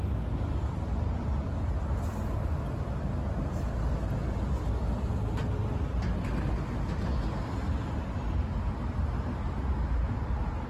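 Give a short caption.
Buses running in street traffic, their diesel engines giving a steady low rumble, with a few short high air-brake hisses.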